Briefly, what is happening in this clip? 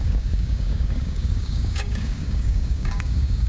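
Wood campfire crackling, with scattered sharp pops over a steady low rumble.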